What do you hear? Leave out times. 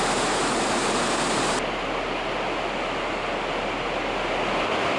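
Steady rushing of flowing creek water, a continuous even wash of noise.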